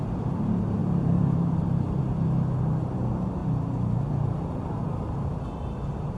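Steady low rumble of outdoor ambience.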